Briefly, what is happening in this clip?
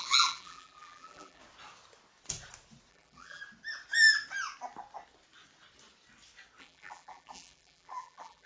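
Shiba Inu puppies whining and yelping in many short, high-pitched calls that slide up and down in pitch. They come in bursts.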